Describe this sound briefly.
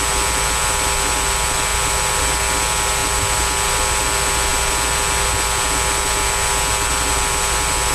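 Steady electrical hum: a set of fixed whining tones over a faint hiss, unchanging throughout, with no speech.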